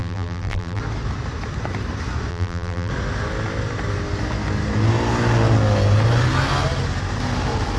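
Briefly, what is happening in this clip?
Road traffic noise, a steady low rumble, with people's voices mixed in.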